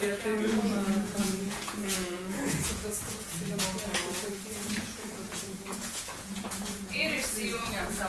Vilnius, Lithuania, night excusion in Lukiskiai prison
Night walk in recently closed Lukiskiai prison. Interrogation/interview room. Recorded with Sennheiser ambeo headset.